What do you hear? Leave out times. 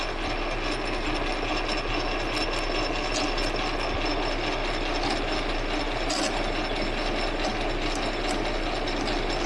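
A couple of clicks.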